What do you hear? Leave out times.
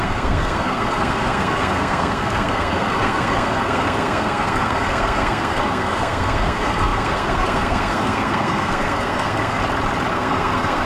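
Bukh Juno tractor's diesel engine idling steadily.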